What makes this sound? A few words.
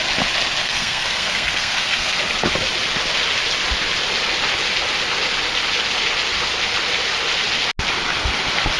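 waterfall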